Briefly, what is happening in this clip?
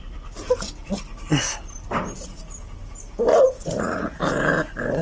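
Pit bull puppies growling as they play-fight, over short scuffling knocks.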